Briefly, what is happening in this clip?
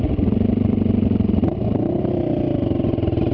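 Yamaha WR450F supermoto's single-cylinder four-stroke engine being ridden, revving up and dropping back again and again as it is worked through the gears.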